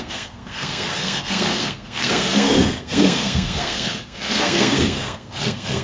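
Felt-tip marker rubbing across cardboard as a curved line is drawn, in a series of short scratchy strokes with brief pauses between them.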